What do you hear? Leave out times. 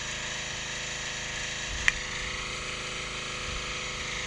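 Single-cylinder 6.5 hp Briggs & Stratton petrol engine of a hydraulic log splitter running steadily, driving the hydraulic pump.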